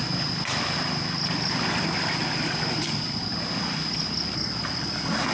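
Water splashing and sloshing around Sumatran elephants bathing in a pond, with one sharp slap a little under half a second in and a louder splash near the end. Underneath are a constant high-pitched whine and a steady low rumble.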